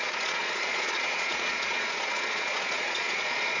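Cuisinart 7-speed electric hand mixer running steadily, its beaters mixing oil and sugar in a glass bowl, with a steady high-pitched motor whine. It stops at the very end.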